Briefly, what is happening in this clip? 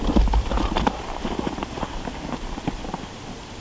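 Footsteps in snow as a person walks across the camp.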